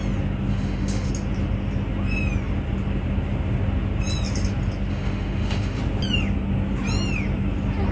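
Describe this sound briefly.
Young kittens mewing.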